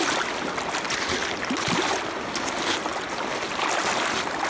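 Shallow creek water running over stones, with a few short splashes as a hooked trout thrashes in the shallows and a wading foot stirs the water.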